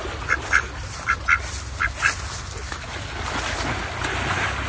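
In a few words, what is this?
duck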